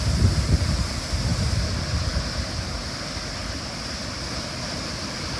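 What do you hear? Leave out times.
River rapids rushing steadily through a narrow rock gorge.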